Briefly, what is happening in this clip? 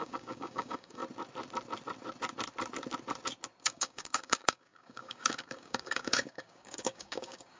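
Steel can of a Baldwin oil filter being turned by hand in an oil-filter cutter: a rapid run of metallic clicks and scraping as the cutting wheel slices the can open.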